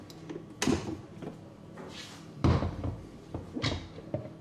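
Plastic knocks and clunks of a blender's lid and jug being handled and the lid unclipped, with no motor running: three sharp knocks, the loudest about two and a half seconds in.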